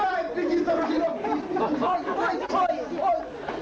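Several voices talking at once, indistinct chatter with no clear words.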